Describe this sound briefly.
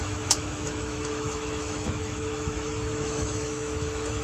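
Cabin running sound of a New Shuttle 1050-series rubber-tyred guideway train: a low rumble under two steady motor tones.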